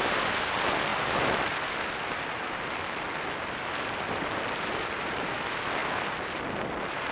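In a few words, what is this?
wind noise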